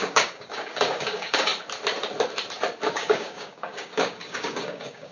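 Packaging of a boxed collectible figure being handled: irregular clicks, taps and rustles of cardboard and plastic as the figure is pushed back into its box with some difficulty.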